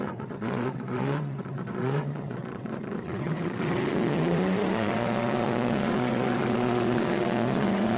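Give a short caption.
A car engine revving.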